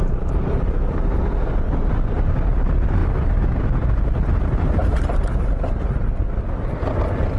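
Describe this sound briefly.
Wind rumbling on the microphone of a scooter in motion, over the engine and tyre noise, steady and loud. The ride is on a badly broken road.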